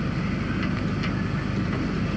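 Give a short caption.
Birds calling with short chirps.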